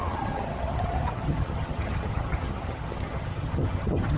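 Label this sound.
wind noise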